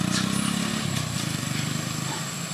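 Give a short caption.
Steady high-pitched insect drone, with the engine sound of vehicles passing on a road swelling and fading several times.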